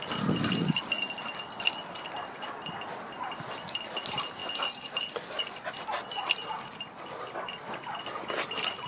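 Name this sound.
jingle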